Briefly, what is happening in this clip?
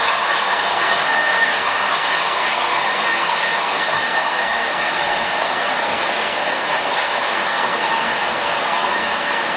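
Handheld dryer blowing steadily on a small dog's wet coat: a rush of air under a motor whine held on one high pitch.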